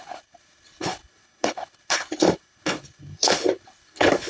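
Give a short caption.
Plastic cling film crinkling and rustling as it is handled, in two long stretches.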